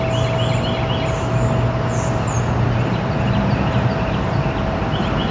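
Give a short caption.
Outdoor park ambience.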